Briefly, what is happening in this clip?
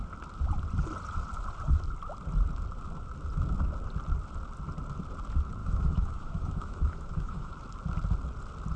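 Wind buffeting the camera microphone in irregular low gusts, with water rushing and gurgling along a sailing dinghy's hull, over a steady high whine.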